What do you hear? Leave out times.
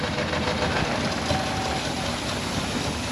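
Miniature steam traction engines running along a wet road among traffic, with a few faint ticks.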